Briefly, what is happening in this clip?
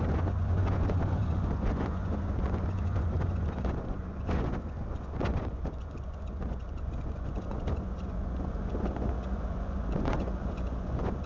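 Car engine running steadily at low street speed with tyre and road noise, heard from inside a moving car.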